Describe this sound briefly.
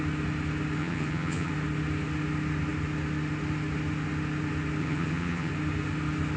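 Commercial kitchen ventilation running: a steady mechanical hum with a low drone under an even rush of air.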